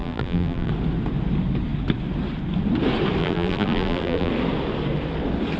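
A heavy soaked carpet being lifted and dragged across wet concrete, with water splashing and streaming off it. A steady low rumble runs underneath, and the rushing grows louder about halfway through.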